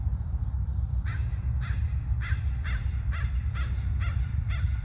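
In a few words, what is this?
bird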